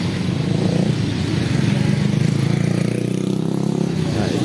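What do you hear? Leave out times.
Street traffic.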